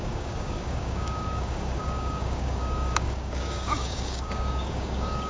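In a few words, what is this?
reversing alarm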